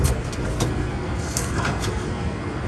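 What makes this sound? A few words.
footsteps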